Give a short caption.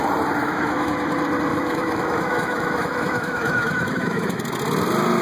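Small engine of a towable backhoe running steadily.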